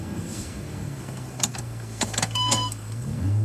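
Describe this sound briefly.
Audi R8 engine through an Armytrix F1 aftermarket exhaust, heard from inside the cabin, running at low revs while the car crawls along.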